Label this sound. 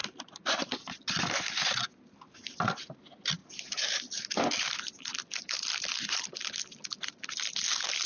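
plastic wrapper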